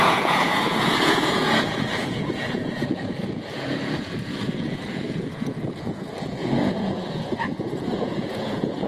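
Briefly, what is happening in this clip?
Off-road 4x4's engine running and revving on a course, its pitch and loudness rising and falling with the throttle.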